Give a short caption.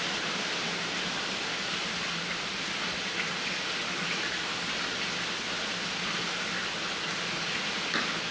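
A steady hiss of background noise, with a few faint taps of a knife on a plastic cutting board as a fish is filleted.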